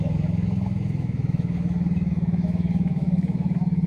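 Small motorcycle engine running steadily at low revs.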